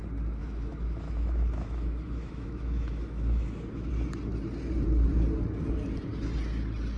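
Steady ride noise on a moving CTEC chairlift: a low wind rumble on the microphone under a broad hiss, with a single faint click about four and a half seconds in.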